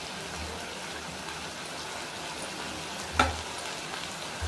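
Chicken pieces frying in oil in a wide metal pan: a steady sizzle, with one sharp click about three and a half seconds in.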